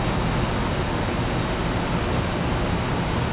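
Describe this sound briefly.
Steady air-handling noise in a large data hall: computer room air conditioning (CRAC) units running, an even rush with a faint steady high tone over it.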